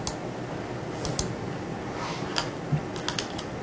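A handful of faint, sharp, separate clicks from a computer mouse over near-silent room tone, with a quick cluster of three late on.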